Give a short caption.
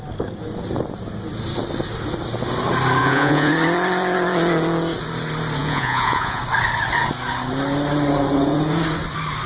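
A 400 hp rally car's engine revving hard and dropping back, again and again, as the driver works through gears and corners, with tyres squealing at times.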